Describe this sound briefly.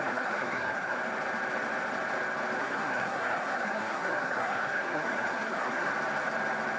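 Milling machine running with a large end mill cutting into a steel brake caliper mount: a steady, even machine whine with several tones over the grinding of the cut.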